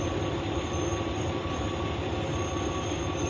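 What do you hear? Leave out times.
JR West KiHa 120 diesel railcar running along the line: a steady engine and driveline drone with wheel-on-rail noise.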